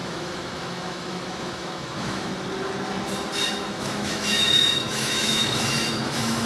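Berlin S-Bahn train running on the elevated Stadtbahn, heard from inside the carriage: a steady rumble of wheels on track that grows a little louder partway through. About halfway in, a high-pitched wheel squeal joins it and carries on to the end.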